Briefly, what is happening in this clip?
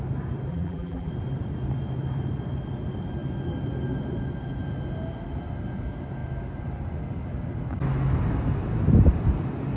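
Los Angeles Metro light rail train running slowly past the platform: a steady motor hum over rolling noise.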